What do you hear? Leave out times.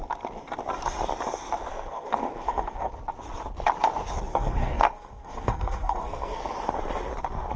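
Hockey skates scraping and carving on outdoor rink ice during a pickup game.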